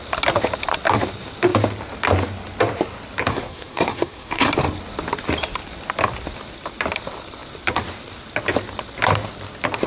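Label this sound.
taps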